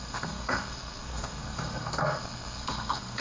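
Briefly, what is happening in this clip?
Tiny finger BMX bike clattering against a wooden desktop.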